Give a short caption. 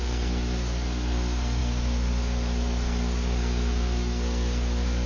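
Steady electrical hum with its overtones over a faint hiss, the sound of a silent film transfer with no sound from the game.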